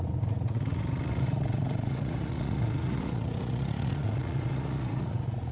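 ATV (four-wheeler) engines running steadily as they ride along the trail, the pitch wavering a little about halfway through.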